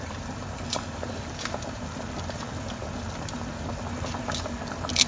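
Pork broth at a rolling boil in a stainless steel stockpot, bubbling steadily, with a few sharp clicks, the loudest near the end.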